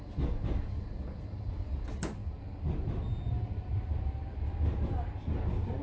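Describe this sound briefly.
Tram pulling away from a stop and gathering speed: a steady low rumble of wheels on rails.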